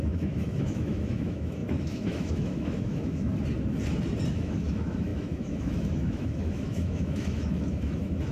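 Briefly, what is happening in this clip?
BKM-60102 tram running along the track, heard from aboard: a steady low rumble of wheels and drive, with scattered clicks and knocks from the rails.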